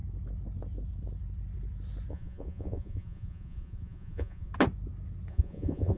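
Ford Falcon XR8's Tickford 5.0 L 302 Windsor V8 idling steadily with a low rumble. Scattered light knocks and one sharp click about five seconds in.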